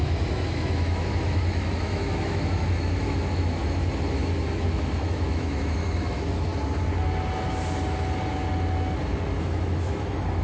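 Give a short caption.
Several Norfolk Southern diesel-electric locomotives passing close by at the head of a freight train, their engines running with a deep, steady rumble along with wheel and rail noise.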